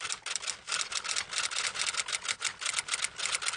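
Typewriter keys clacking in a rapid, uneven run of strokes, several a second.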